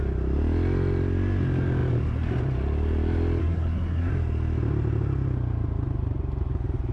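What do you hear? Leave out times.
Dirt bike engine running as it is ridden, its pitch rising and falling as the throttle is opened and closed.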